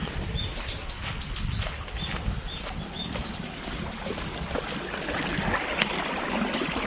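Water running along a concrete irrigation channel, a steady rushing noise. Over it a bird sings a quick run of high, arching notes that stops a little past halfway.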